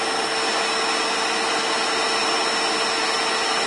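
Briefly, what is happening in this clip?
Graco Magnum X5 airless paint sprayer's electric piston pump running steadily in prime mode, drawing paint up the suction tube and out the drain tube.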